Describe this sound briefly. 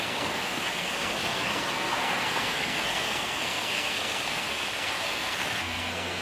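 Thunderstorm: a steady hiss of rain and wind.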